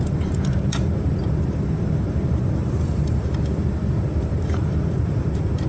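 Steady low background rumble during hand soldering, with a few faint clicks and one sharper click about a second in.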